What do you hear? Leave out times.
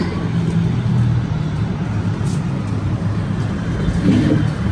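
A cardboard box being handled and opened, with a few short knocks and rustles, over a steady low rumble like distant traffic.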